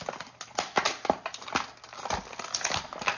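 Clear plastic packaging crinkling as it is handled and worked out of a cardboard box, in quick irregular crackles.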